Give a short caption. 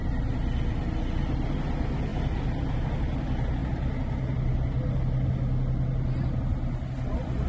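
Semi-truck engine and cab noise heard from inside the cab, a steady low rumble as the truck rolls along.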